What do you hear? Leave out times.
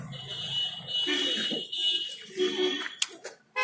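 A vehicle horn sounding.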